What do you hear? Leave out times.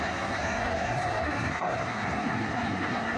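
Hyundai crawler excavator working: the diesel engine runs steadily, a hydraulic whine comes and goes, and the bucket and rocks clank and scrape.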